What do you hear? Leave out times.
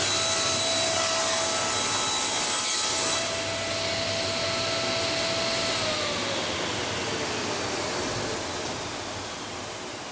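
Table saw ripping a board.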